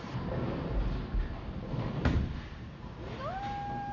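Bowling alley sounds: a short deep rumble about half a second in, one sharp crack a little over one and a half seconds in, then a tone that rises and holds steady for about a second and a half near the end.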